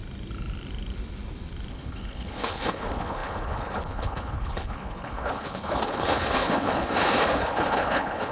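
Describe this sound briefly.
Handheld snow-spray firework.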